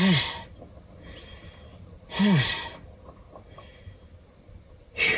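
A man sighing heavily three times, about two and a half seconds apart. Each is a long breathy exhale with a falling groan in the voice, and the last is softer. They are sighs of exhaustion after heavy physical work.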